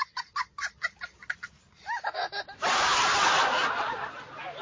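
A young child laughing hard in quick, repeated bursts of about five a second. About three seconds in comes a loud, harsh burst of noise lasting about a second.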